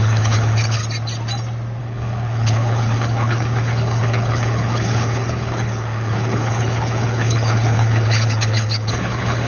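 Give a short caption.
Komatsu D31P crawler bulldozer's diesel engine running steadily with a constant low hum, along with a continuous mechanical clatter.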